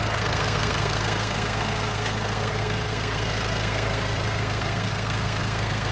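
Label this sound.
truck engine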